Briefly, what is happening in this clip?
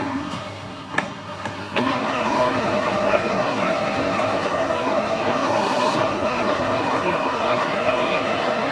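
Metal lathe running while it machines an aluminium spacer.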